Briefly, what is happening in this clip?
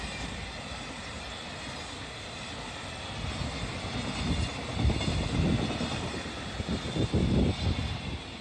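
EF210 electric locomotive hauling a long container freight train past at close range.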